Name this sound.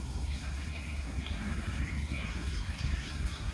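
bird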